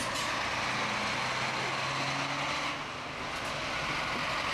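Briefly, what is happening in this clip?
Scania K400 coach's rear-mounted diesel engine pulling away and driving past.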